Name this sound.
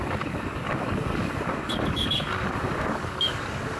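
wind noise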